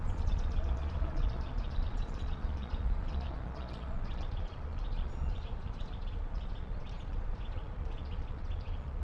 all the mornings of the ... - feb 4 2013 mon
Maribor, Slovenia, 4 February 2013, 08:40